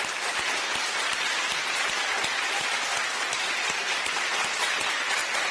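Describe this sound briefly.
Audience applauding steadily.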